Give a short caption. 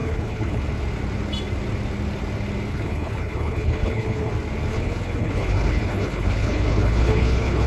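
Heavy vehicle engines running with a steady low rumble.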